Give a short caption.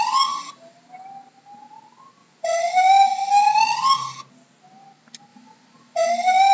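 Gibbon calling.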